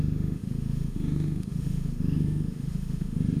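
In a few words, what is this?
cat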